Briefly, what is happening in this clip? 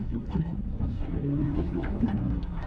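Low rumble of wind and water around a small open boat, broken by many short knocks and clatters on the deck and hull.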